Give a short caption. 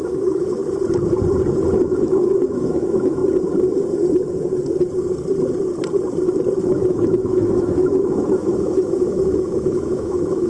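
Muffled underwater sound on a scuba dive: a steady, loud rush of water and bubbling with almost no high sounds.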